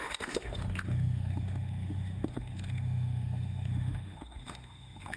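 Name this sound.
water splashing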